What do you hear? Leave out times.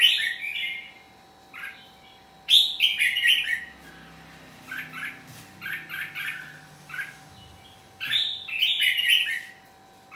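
Red-whiskered bulbul singing.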